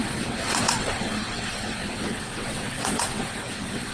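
Two faint pairs of computer mouse clicks, about two seconds apart.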